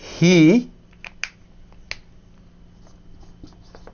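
Felt-tip marker writing on a whiteboard: a few short, sharp strokes, the loudest about one and a half seconds in, then fainter ticks near the end.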